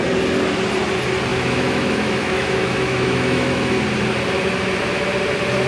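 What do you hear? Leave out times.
Cable caterpillar haul-off machine running: a steady mechanical hum of its drive.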